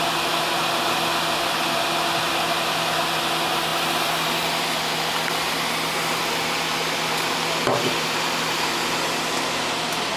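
Steady whirring rush of fans or blowers running, with a faint hum in it. One sharp clack comes about seven and a half seconds in.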